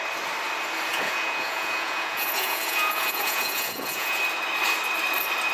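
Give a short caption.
Electric city tram running on street track amid traffic noise, with long steady high squeals from the wheels at times.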